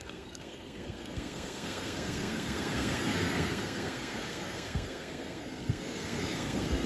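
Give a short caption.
Small sea waves breaking and washing up a sandy beach.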